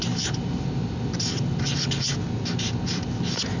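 Felt-tip marker writing on paper: a string of faint, short scratching strokes.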